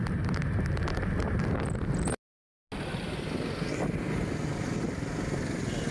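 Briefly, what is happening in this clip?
Street traffic noise with motorcycles, mixed with the rumble of wind on a phone microphone.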